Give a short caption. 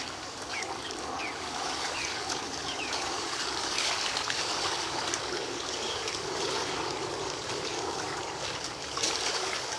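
Steady wash of small river waves lapping on a pebble shore.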